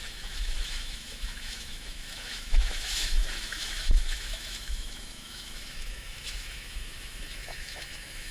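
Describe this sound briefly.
Wading through a muddy creek: water splashing and sloshing around the legs, with steps in mud, over irregular low thumps of wind and movement on a body-worn camera's microphone.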